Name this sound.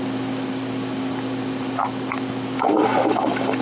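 wine slurping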